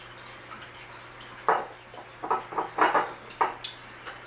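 A1 steak sauce glugging and splatting out of its glass bottle onto the food in several short bursts, then a sharp click near the end.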